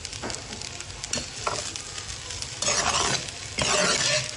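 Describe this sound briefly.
Metal slotted spatula scraping and tossing shrimp fried rice in a honeycomb-textured frying pan, over a light sizzle of stir-frying. After a quieter stretch.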